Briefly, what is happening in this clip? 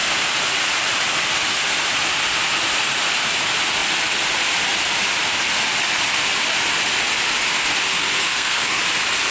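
Waterfall spilling down a rock face into a pool: a steady, unbroken rush of falling water.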